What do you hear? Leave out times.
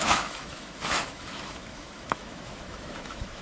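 Steady rushing of a fast-flowing river.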